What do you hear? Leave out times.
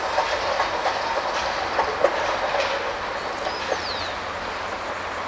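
Freight train wagons rolling away on the rails, the wheels clacking over the rail joints, the sound slowly fading as the train recedes.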